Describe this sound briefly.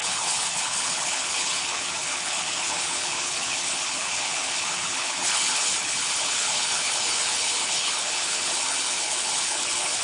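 Vertical band sawmill sawing through a squared pine beam on its log carriage: a steady sawing hiss over the machine's running noise. The sound shifts several times.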